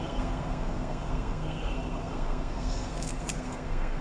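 Steady low background hum, with a few short crinkling rustles about three seconds in from the foil-wrapped henna cone being handled as it is lifted away from the paper.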